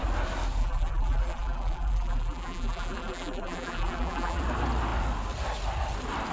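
Garden hose spraying water into a large tilted water tub to rinse it out, a steady rush of water against the tub that stops shortly before the end.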